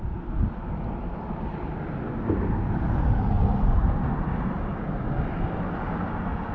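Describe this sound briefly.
A vehicle passing on the road over the bridge.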